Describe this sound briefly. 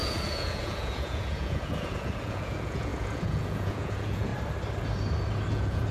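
Heavy truck engine running with a steady low hum.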